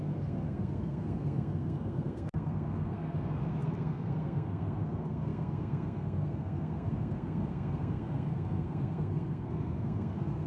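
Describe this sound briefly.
Steady, low-pitched cabin noise of an airliner in flight: the jet engines and the rush of air past the fuselage, heard from a window seat.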